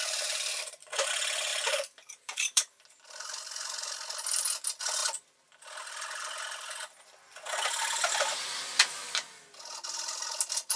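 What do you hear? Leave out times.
Benchtop drill press running with a steady whine, its bit boring through plywood, heard in several short takes.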